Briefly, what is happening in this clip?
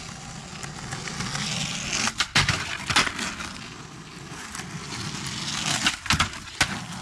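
Skateboard wheels rolling on rough asphalt, the rolling noise swelling and fading several times, broken by sharp clacks and thuds of the board popping and landing.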